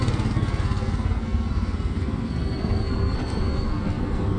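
Auto-rickshaw engine running close by amid road traffic: a steady, low, rapidly pulsing rumble.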